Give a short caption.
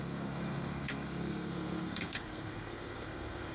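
A steady high chorus of chirping crickets, broken by a handful of sharp snaps and clicks as broccoli florets are broken off the head by hand and dropped into a cooking pot.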